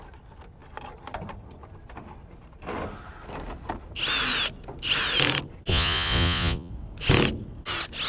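Kobalt cordless drill/driver driving screws into an aircraft's tail tip fairing, run in about five short bursts in the second half, its motor whine rising and falling with each burst. Before that, light handling clicks.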